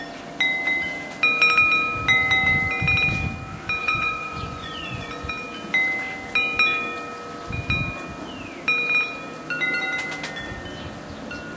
Garden chimes
Early March in South Yorkshire, close to the Moors of the Pennines. You may hear some of the wind noise as well as some of the garden birds in the background.
breeze, chimes, field-recording, rural-garden, sparrows